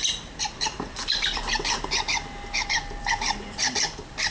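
Hand-reared lovebird chicks calling: quick bursts of high, raspy squawks repeated over and over, falling quiet near the end.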